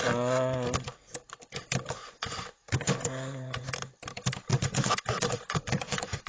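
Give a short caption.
Typing on a computer keyboard.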